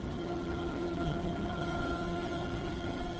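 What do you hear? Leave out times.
Interior running noise of an Irish Rail 8100 class DART electric train: a steady low rumble of wheels on rail.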